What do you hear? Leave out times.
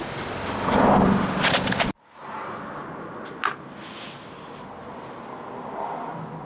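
A steady machine-like hum with several held tones, over which come scattered small taps, clicks and rubbing as hands roll modelling clay and press it onto a knife handle on a cutting mat.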